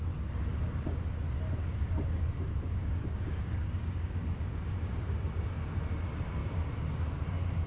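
Amtrak diesel locomotive running with a steady, deep rumble.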